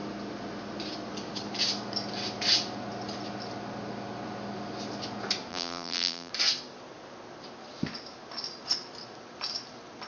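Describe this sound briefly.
Dog sniffing in short, sharp bursts, in clusters of two or three, with its nose down at the floor.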